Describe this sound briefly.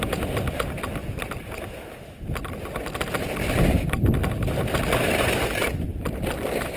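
Wind rushing over an action camera's microphone during a fast run down a snow slope.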